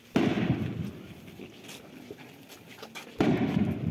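Two firework bangs about three seconds apart, one just after the start and one near the end, each trailing off in a short rolling echo.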